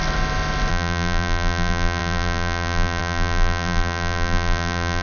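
A steady electrical hum with a low hiss underneath, an unchanging background noise floor with no other sounds.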